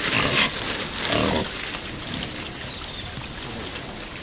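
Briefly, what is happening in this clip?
Iberian pigs grunting softly on and off as they root at the ground.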